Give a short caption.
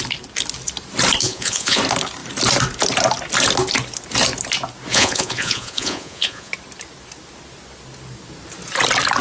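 Hands kneading and pressing clear, watery slime in a glass bowl, making wet squishing and squelching sounds in quick, irregular bursts.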